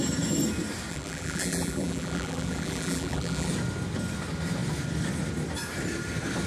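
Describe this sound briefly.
Norfolk Southern freight train rolling past.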